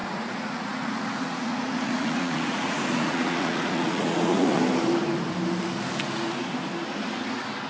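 A motor vehicle passing by: engine hum and road noise swell to a peak about halfway through, then fade. A few sharp clicks follow near the end from the door's latch.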